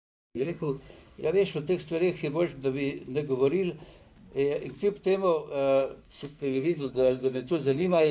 Občina Idrija, Slovenija - Kačje glave
A story about sacred stones
Čepovan, Slovenia, 19 January 2015